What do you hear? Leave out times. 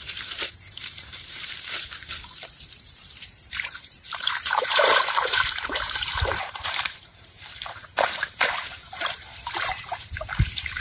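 Muddy shallow water sloshing and trickling, with rustling and crunching of uprooted water plants being pulled and handled.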